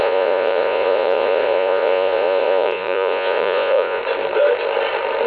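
Icom IC-718 shortwave receiver's AM audio while it is tuned across the 31-metre broadcast band: static and hiss with a steady buzz for about three seconds, then a weak, noisy signal. The band sounds noisy.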